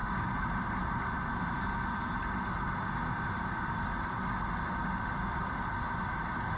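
Steady, unbroken mechanical drone heard underwater, engine-like, with no separate knocks or bursts.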